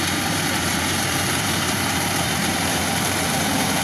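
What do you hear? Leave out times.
Rice combine harvester's engine and threshing machinery running steadily while it harvests, a continuous mechanical drone with an unchanging pitch.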